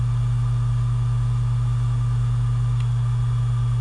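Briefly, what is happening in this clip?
Seagate Barracuda 7200.7 3.5-inch 7,200 RPM hard drive running at full speed with a steady hum, broken by a few faint clicks.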